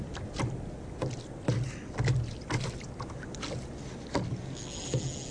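Water slapping against a sit-on-top kayak's hull, with irregular hollow knocks and sharp clicks, while a hooked croaker pulls on the line. A thin, high steady whine comes in near the end.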